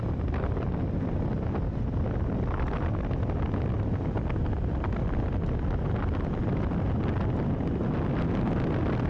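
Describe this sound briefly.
Steady wind buffeting the microphone of a camera mounted on a Vespa VXL 125 scooter riding at speed, about 40 to 75 km/h, with the scooter's running and road noise beneath it.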